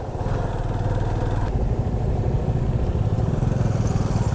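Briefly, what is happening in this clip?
Motorcycle engine running steadily with a fast, even pulse as the bike is ridden slowly up a steep road.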